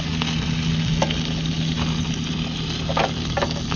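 Hamburger patties and green chilies sizzling on a portable propane grill over a steady low hum. A few short clicks and scrapes come from a spatula and fork against the grill grate.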